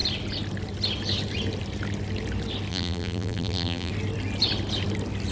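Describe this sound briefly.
Steady running, pouring water with small birds chirping repeatedly over it, and a low steady hum underneath.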